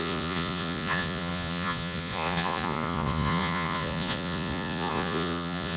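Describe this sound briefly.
Diced tomatoes, onions and garlic sizzling on medium heat in a nonstick frying pan while a spatula stirs and scrapes them. Sharp knocks of the spatula against the pan come throughout.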